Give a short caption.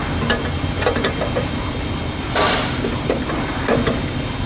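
Hose coupling being pushed and twisted onto a brass fitting.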